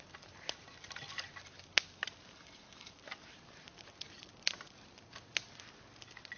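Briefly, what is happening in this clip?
Small campfire of dry twigs and split kindling, lit with fatwood, crackling as it catches, with many sharp irregular snaps and pops. Sticks are laid on and shifted.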